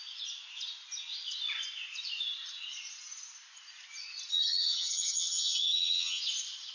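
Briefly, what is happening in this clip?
A bird singing: phrases of rapid, high trills and chirps.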